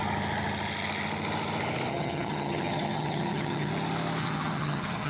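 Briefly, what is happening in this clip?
Radial piston engine of an agricultural aircraft running steadily as the plane turns and rolls away down a grass strip.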